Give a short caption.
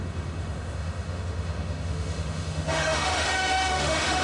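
Sound-equipped HO scale model diesel locomotives approaching: a steady diesel engine rumble with two long blasts of a multi-chime air horn.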